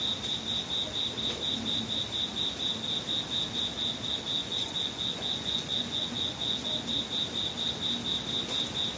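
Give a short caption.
Cricket trilling steadily in a fast, even pulse, over faint low background noise.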